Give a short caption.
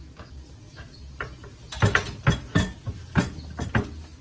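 Kitchen utensils knocking and clinking at irregular intervals.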